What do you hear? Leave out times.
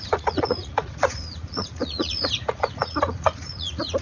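Chicks peeping constantly in short, high, downward-sliding peeps, with hens and a rooster clucking among them while the flock feeds.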